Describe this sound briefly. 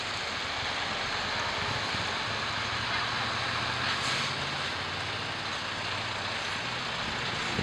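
Heavy truck tractor units hauling oversized loads driving slowly past, their diesel engines running with tyre and road noise.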